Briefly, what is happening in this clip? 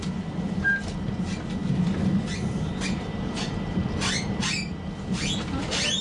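Inside an A35 tram running along its track: a steady low rumble of wheels and running gear.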